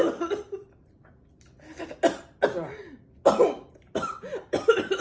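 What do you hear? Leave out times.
Harsh coughing in a series of short fits, some with throat clearing, from the sting of hot sauce just eaten.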